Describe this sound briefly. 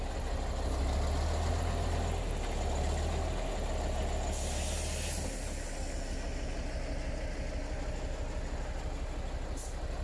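Heavy diesel engine of a six-wheel Tatra dump truck running under load while the truck is stuck in soft mud and manure.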